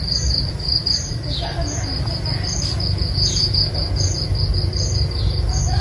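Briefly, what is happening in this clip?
Crickets chirping in a steady rhythm over a low background rumble.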